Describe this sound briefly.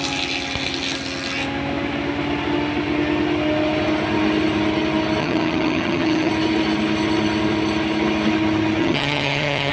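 Belt-driven wood thickness planer running as red meranti boards feed through it. It makes a steady machine whine whose pitch drifts slowly down and back up.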